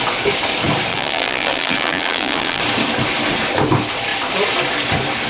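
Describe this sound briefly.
Bath tap running into a partly filled bathtub.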